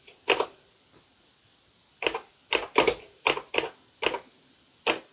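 Keystrokes on a DEC VT102 terminal keyboard: a couple of sharp key clicks near the start, a quick run of about seven about one and a half to four seconds in, then one last keystroke about four and a half seconds in.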